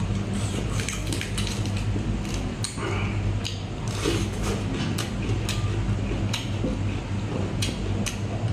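Close-up eating sounds: crisp salad vegetables being chewed, with irregular sharp clicks, and a metal spoon clinking and scraping in the dish. A steady low hum runs underneath.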